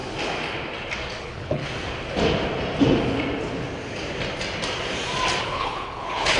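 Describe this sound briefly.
Youth ice hockey play in an indoor rink: repeated sharp knocks and thuds of sticks, puck and players against the boards and net, with voices shouting and everything echoing in the large hall.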